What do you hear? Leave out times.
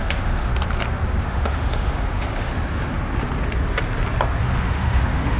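Road traffic.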